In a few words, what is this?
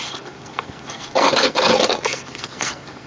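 tape peeling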